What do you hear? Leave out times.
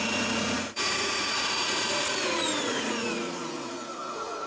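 Electric hand mixer running, its twin beaters whisking banana batter in a glass bowl.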